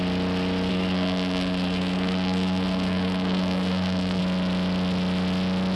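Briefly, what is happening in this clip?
Car burnouts: an engine running steadily.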